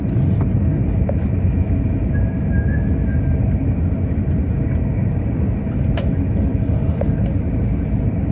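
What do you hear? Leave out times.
Steady low rumble of airport ramp noise with a faint steady whine and a few light clicks.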